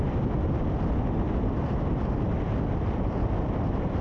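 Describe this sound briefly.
Steady tyre and wind noise from a car cruising at highway speed on concrete pavement.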